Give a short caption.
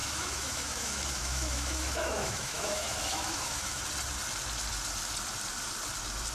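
Chopped onion and tomato sauce sizzling in a frying pan over a gas flame.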